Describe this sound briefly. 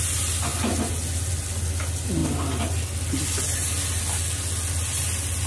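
Persimmon slices sizzling steadily in olive oil in a small frying pan, over a low steady hum. A few brief scrapes and taps come from a knife turning the slices in the pan.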